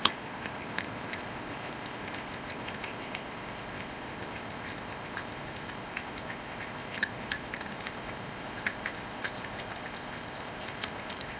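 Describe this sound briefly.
Ragdoll cat eating crushed dry food softened with hot water.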